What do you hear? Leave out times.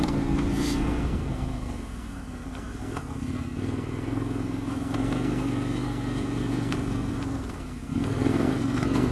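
KTM 1090 Adventure R's V-twin engine running under load as the motorcycle climbs a loose, rocky dirt track, the revs rising and falling.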